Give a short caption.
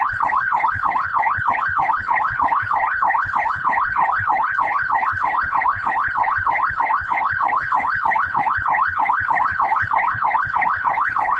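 Australian police car siren in a fast yelp.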